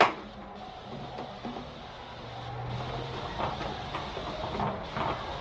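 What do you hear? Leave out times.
Hand tools and stiff red cables being handled while wiring a meter enclosure: scattered light clicks and rustles.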